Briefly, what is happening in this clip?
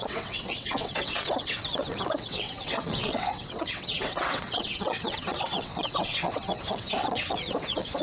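A mother hen clucking to her newly hatched chicks.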